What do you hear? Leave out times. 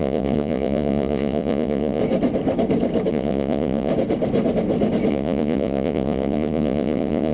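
Beyer Peacock 2-4-0 tank locomotive Loch chuffing in a rapid, steady rhythm of exhaust beats as it works hard up a 1 in 65 gradient.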